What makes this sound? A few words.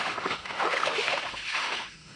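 water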